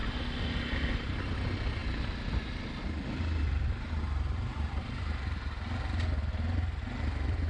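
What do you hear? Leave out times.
Zongshen Cyclone RX1 motorcycle engine running at a steady road speed while riding, with wind rushing over the microphone.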